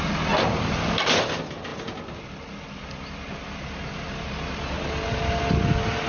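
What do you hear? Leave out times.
Flatbed truck's hydraulic liftgate folding up: a steady pump hum with sharp metal clanks.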